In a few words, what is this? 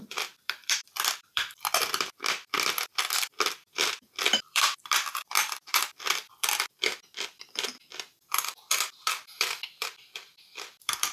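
chewing chalk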